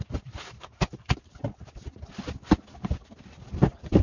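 A cardboard shipping box being opened: a knife slitting the packing tape, then the flaps folding back and the cardboard being handled, giving a run of sharp knocks and scraping rustles.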